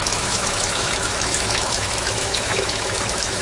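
Kitchen faucet running steadily into the sink while gloved hands rinse things under the stream, with a few faint small clicks.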